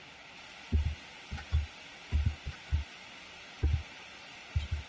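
Computer keyboard keys being pressed one after another, Shift with function keys, each stroke heard as a dull low thud through the desk into the microphone: about a dozen irregular thuds, some in quick pairs, over a steady microphone hiss.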